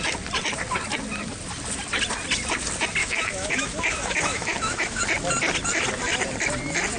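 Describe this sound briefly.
Mallard ducks quacking.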